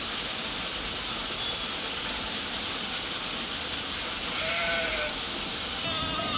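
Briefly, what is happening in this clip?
Steady rush of a small waterfall spilling into a pool, with an occasional bleat from a flock of sheep and goats.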